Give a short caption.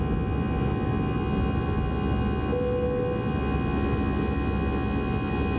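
Airbus A320 jet engines at takeoff thrust, heard inside the cabin from a window seat over the wing: a steady engine roar layered with several high fan whines, through the takeoff roll and climb-out.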